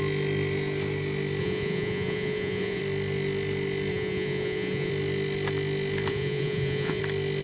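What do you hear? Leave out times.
Refrigeration condensing unit running.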